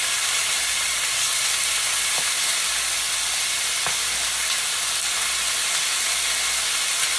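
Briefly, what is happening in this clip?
Chicken pieces frying in hot oil in a pan, a steady sizzle, with a few light clicks scattered through it.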